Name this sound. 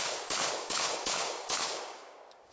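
pistol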